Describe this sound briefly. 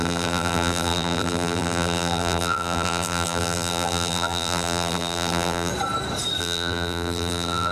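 Milan trams' steel wheels squealing on the tight curves of a street-track junction: a high, steady squeal at two pitches that comes and goes, over the rumble of the trams and the clack of wheels crossing the rail crossings.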